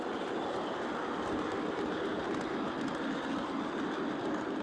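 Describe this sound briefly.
O-scale Lionel model train running steadily along its track, heard close up from a camera riding on the train: a continuous rumble of wheels on rail with a low, steady motor hum underneath.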